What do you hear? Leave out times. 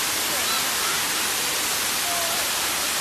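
Waterfall cascading down tiered limestone rock: a steady rushing hiss of falling water, with faint distant voices now and then.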